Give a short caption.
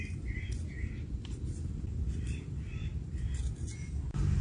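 A cleaver blade scraping the skin off a ginger root in short strokes, with a bird calling in short repeated notes in the background.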